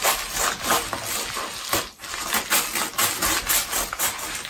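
Scissors cutting through a yellow padded paper mailer: a string of short, sharp snips with crinkling of the envelope paper.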